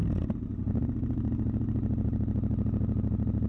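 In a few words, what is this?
motorcycle engine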